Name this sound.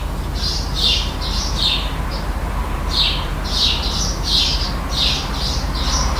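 animal chirping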